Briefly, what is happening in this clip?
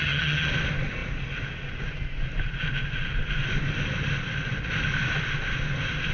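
Skis or a board sliding fast down a packed, tracked ski run, with the edges scraping and hissing over the snow and wind rushing across the microphone.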